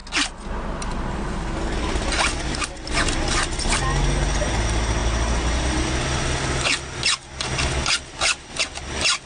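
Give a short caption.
A flat file being stroked by hand across the steel links of a Husqvarna chainsaw chain, in short runs of quick rasping strokes.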